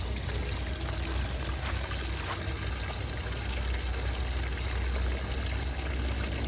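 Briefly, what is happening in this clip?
Water trickling and pouring steadily, like a small stream or brook running, over a low steady rumble.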